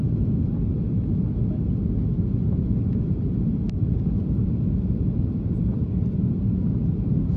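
Steady, deep noise of jet engines and rushing air heard inside an airliner cabin in flight.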